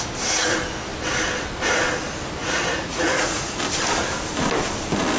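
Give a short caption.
A man breathing hard, winded from a set of pull-ups.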